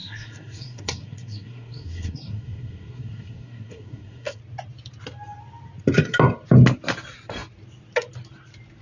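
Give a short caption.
Water splashing and dripping in a plastic tub as a baby monkey gets into the water and moves about.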